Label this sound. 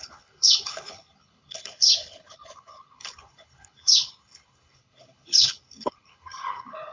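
bird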